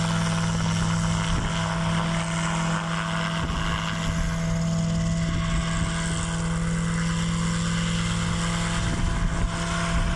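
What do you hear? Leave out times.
Homebuilt single-seat helicopter's engine and main rotor running at flight power while it hovers, a loud steady hum holding one pitch.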